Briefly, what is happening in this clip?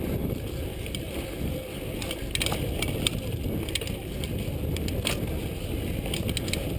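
Mountain bike ridden fast over a rough dirt singletrack: a loud, steady rumble of wind and tyres on dirt, broken by frequent short rattles and knocks from the bike over the bumps.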